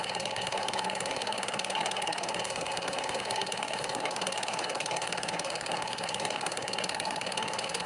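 A small machine running steadily, with a fast, even rattle and a constant tone.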